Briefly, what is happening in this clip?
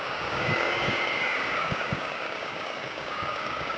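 Motorcycle ride on the road: a steady rush of wind over the microphone with the motorcycle's engine and road noise underneath.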